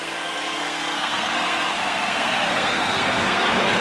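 Steady rushing noise of heavy rain over a huge outdoor crowd, slowly growing louder.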